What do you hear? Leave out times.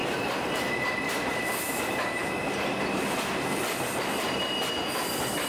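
Bombardier R142 subway train running into an elevated station alongside the platform: a steady rumble of steel wheels on rail, with thin, high wheel squeals that come and go.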